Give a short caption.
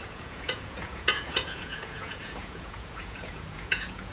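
Fork and knife clinking and scraping against a plate while eating.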